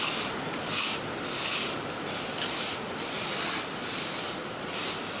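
Plastic spatula spreading thick baking-soda texture paste over a stencil on cardstock: a string of faint, short scraping strokes.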